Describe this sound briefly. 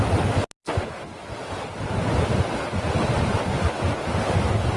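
Large waterfall with a heavy flow crashing over a rock ledge: a loud, steady rush of water.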